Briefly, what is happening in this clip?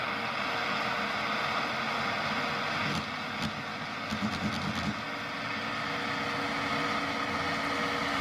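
DCC sound decoder in a model Class 66 diesel locomotive playing its diesel engine sound through the model's small speaker, running steadily as the locomotive moves.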